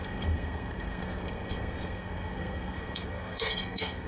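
Tableware clinking: a few faint clicks, then three short sharp clinks near the end, the last two loudest, as utensils and dishes are handled at a meal.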